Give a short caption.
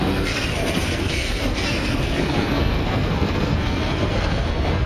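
Cars of a long mixed freight train rolling past: the steady rumble and clatter of steel wheels on the rails.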